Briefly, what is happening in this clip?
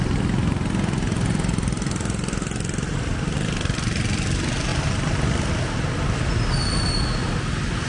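Street traffic of motorbikes, tuk-tuks and cars heard from a moving vehicle: a steady low rumble of engines, tyres and wind, with a few faint brief high tones.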